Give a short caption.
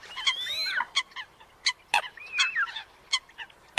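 Eurasian coots calling: a fast, dense string of short sharp clicking notes mixed with honking calls that bend up and down in pitch, several overlapping.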